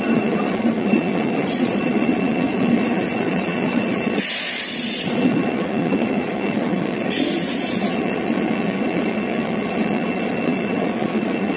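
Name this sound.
passenger train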